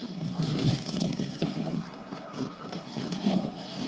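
Rosy-faced lovebird moving about in the leaves of a houseplant: soft rustling with many small clicks and ticks.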